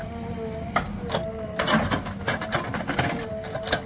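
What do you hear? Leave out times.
JCB 3DX backhoe loader's diesel engine running under working load, with a steady whine that sags in pitch now and then and frequent sharp clanks.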